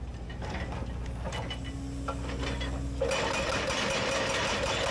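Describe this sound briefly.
Excavator-mounted hydraulic breaker hammering rock in long runs of rapid, even blows, with the excavator's diesel engine running steadily underneath.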